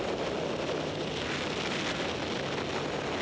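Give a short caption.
Honda CBR954RR's inline-four engine running hard on track.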